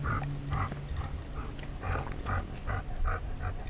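A man gulping a drink from a glass, a steady run of soft swallows about two a second, heard close up through a clip-on mic.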